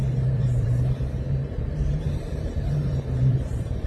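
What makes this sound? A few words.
vehicle engine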